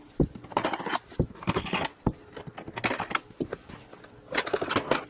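Hands unscrewing knurled knobs from a thin stamped aluminium engine cover: irregular sharp clicks and knocks of metal, with scraping and handling noise between them.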